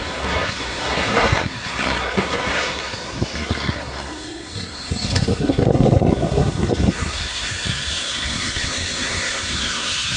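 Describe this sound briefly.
Compass Chronos radio-controlled helicopter's rotor and motor whining.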